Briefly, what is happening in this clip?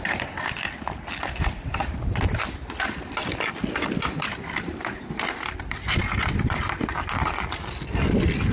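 Stick handling on asphalt: hockey stick blades clacking rapidly and irregularly against a puck, over the rolling rumble of inline skate wheels on the pavement.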